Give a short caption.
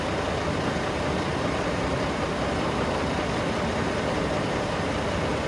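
Steady background rumble of vehicle engines and traffic, unchanging throughout.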